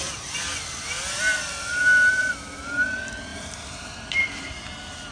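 Racing quadcopter's electric motors whining in flight, the pitch gliding up and down with the throttle. A short sharp click right at the start.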